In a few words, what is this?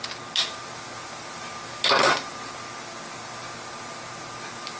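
wire strippers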